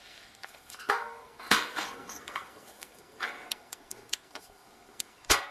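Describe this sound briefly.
A handful of sharp metal clanks and knocks as a gas grill's lid is raised and a small metal charcloth tin is set down on the steel grate.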